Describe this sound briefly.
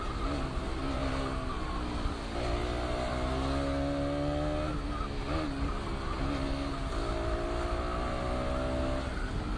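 KTM Duke 200 BS6's single-cylinder engine, heard from the rider's seat under way, with holes drilled in the exhaust to give it the deeper, bassier note of the older BS4 model. Its pitch climbs under throttle several times and drops back between climbs.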